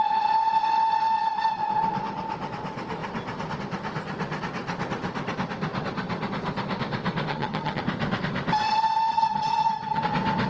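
Steam locomotive running at speed: a long steam-whistle blast over a fast, even chuffing and clatter, with a second whistle blast near the end.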